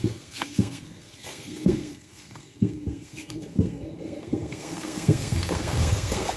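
Footsteps of a person walking, dull thuds about twice a second.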